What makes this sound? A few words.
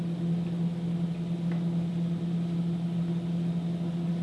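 CNC router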